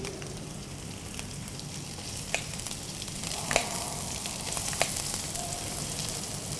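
Chopped onions, garlic, ginger and green chilli frying in hot oil in a pan, a steady sizzle that grows a little louder after the middle, with a few sharp clicks.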